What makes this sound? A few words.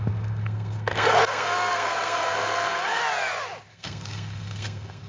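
chainsaw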